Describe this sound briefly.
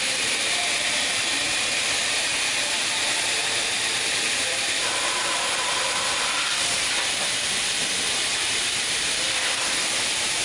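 Machinery for making 5-litre containers running with a steady high whine.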